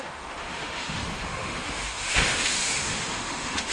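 Steady rumbling wind noise on an action camera's microphone, with one brief knock about two and a half seconds in.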